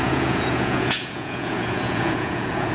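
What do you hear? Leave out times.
Gillig Low Floor city bus with a Cummins ISL diesel drawing closer and idling.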